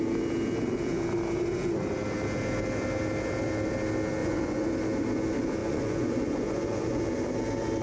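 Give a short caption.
Yamaha R1 inline-four engine at full throttle in a top-speed run.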